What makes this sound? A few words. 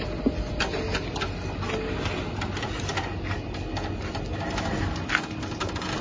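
car creak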